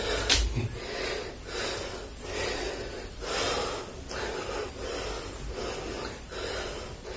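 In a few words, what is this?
breathing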